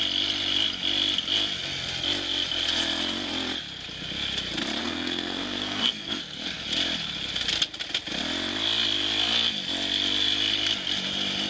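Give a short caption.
Dirt bike engine revving up and down without pause under changing throttle.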